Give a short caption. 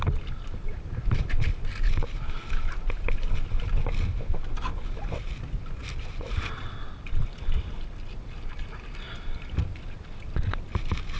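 Water sloshing and splashing in a flooded boat cabin as hands and body move through it, with scattered knocks and thumps against the hull.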